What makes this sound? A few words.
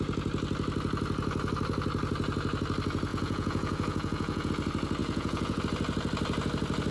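tractor engine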